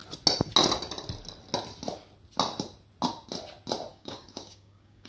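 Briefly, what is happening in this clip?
A German Shepherd puppy moving about with a ball on a laminate floor.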